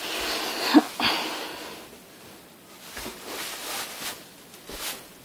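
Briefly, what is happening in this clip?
Clothing rustling and the phone being brushed and handled at close range as someone squirms into a cramped space.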